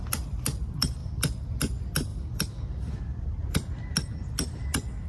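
Hammer driving a tent stake into the ground in steady, sharp blows, about two and a half a second: a run of eight, a pause of about a second, then five more.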